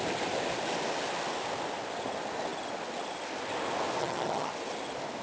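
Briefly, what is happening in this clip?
Small waves washing up on a sandy beach.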